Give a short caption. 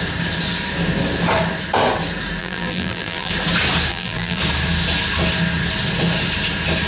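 Kitchen tap running as hands are washed under it, a steady rush of water.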